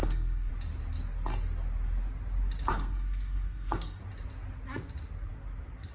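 Steel cleaver slicing through king oyster mushroom stems and knocking on a wooden cutting board, five chops about a second apart, the third the loudest.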